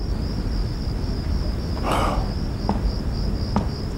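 Crickets chirring: a faint, steady high-pitched trill with a slight pulse, with a brief soft rustle about two seconds in.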